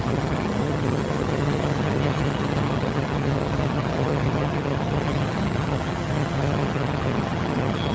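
Steady road traffic noise from a busy street of cars, with a constant low rumble.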